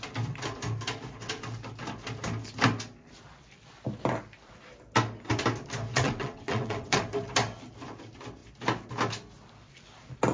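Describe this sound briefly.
Screwdriver backing out motherboard screws from a desktop PC's steel chassis.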